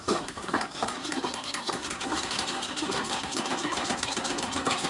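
Antique Empire foot-powered (treadle) scroll saw running: the blade strokes rapidly up and down through wood with a steady mechanical clatter. The saw is freshly restored and working.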